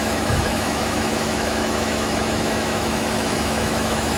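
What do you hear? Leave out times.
Pressure washer running steadily: the pump's even hum under the hiss of the water jet rinsing foam off a car's paintwork.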